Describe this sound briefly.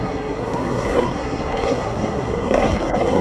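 Longboard wheels rolling over asphalt: a steady rumble with scattered clicks and knocks.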